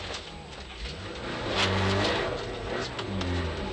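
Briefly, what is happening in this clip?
Mitsubishi Lancer Evolution IX rally car's turbocharged four-cylinder engine at full stage pace, heard from inside the cabin. It climbs in pitch through each gear and drops back sharply at the shifts and lifts for corners, over a run of sharp clicks and knocks.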